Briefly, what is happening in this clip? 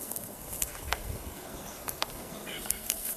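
Footsteps through freshly mown grass: irregular crackling and rustling of cut stalks underfoot, with a few low handling bumps.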